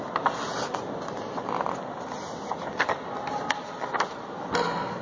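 Sheets of craft paper rustling and crackling as they are handled and folded, with a few sharp crisp crackles scattered through, over a steady background noise.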